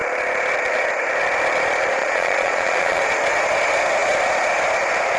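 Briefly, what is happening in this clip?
Off-road motorcycle under way, its engine and the wind rush heard as a steady, muffled drone.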